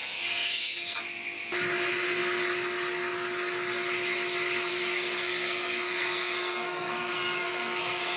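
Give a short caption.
Table saw with a sliding table running and crosscutting hardwood rails to length.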